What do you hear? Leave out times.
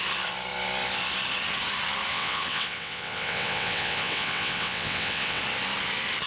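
Backpack brush cutter's two-stroke engine running hard while its cutting head slashes through grass and weeds. The engine note swells and dips repeatedly as the head sweeps into and out of the vegetation.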